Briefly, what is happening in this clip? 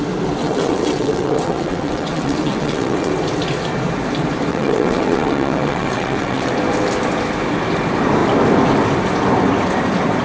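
Rain falling and getting steadily heavier, with scattered drops ticking close by.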